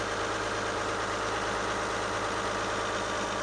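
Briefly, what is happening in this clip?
Volvo Penta KAD42A six-cylinder marine diesel running steadily at idle, heard close up in the open engine compartment.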